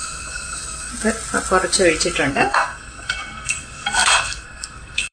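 Wooden spoon stirring vegetable stew in an aluminium pressure cooker pot, over a low sizzle as coconut milk goes into the hot pot. The spoon knocks sharply against the pot twice, about two and a half and four seconds in, and the sound cuts off suddenly near the end.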